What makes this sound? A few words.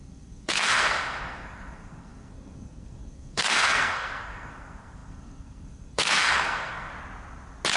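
rifle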